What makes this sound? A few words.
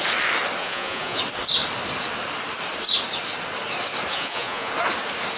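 bird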